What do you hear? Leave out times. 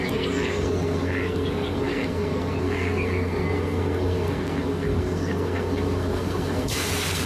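Mallard ducks quacking on a pond.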